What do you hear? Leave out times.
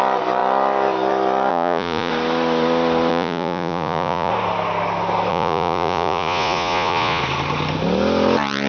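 Yamaha Ténéré 700's parallel-twin engine revving hard and changing gear as the bike is ridden past several times.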